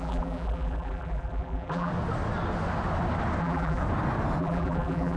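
City street traffic noise: a steady rumble of passing vehicles, with a louder wash of noise from about one and a half seconds in that ends abruptly near the end.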